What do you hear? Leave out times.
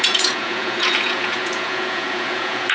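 Hot oil sizzling steadily in a kadhai as cashews fry, with short clinks of a steel strainer and slotted spoon against the pan.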